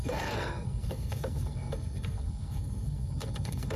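A few faint, scattered clicks and taps of hard plastic engine-bay parts being handled and prised by hand, with a cluster of sharper clicks near the end, over a steady low hum.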